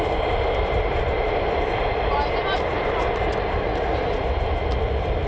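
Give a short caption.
Jet engines of several F-15E Strike Eagles idling on the ground: a steady, loud rumble with a constant high whine.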